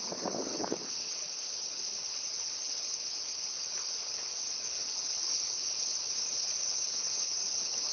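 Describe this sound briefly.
A summer chorus of cicadas in the trees.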